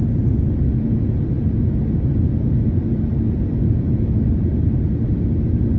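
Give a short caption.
Steady low rumble inside a moving car's cabin: tyre and engine noise while cruising on an asphalt road.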